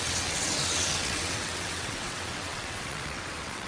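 Steady street ambience: a broad hiss of distant traffic with a low rumble underneath.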